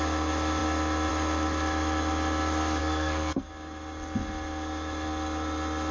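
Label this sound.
air compressor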